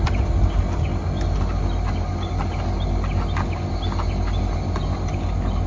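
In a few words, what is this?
insects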